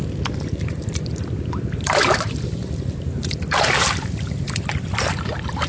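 A fish thrashing in a shallow muddy channel, splashing twice, about two and three and a half seconds in, with a few small splashes after, over a steady low rumble.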